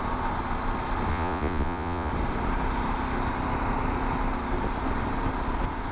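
Harley-Davidson Pan America 1250's V-twin engine running at steady highway speed, with loud, steady wind and road noise over it and a constant low hum.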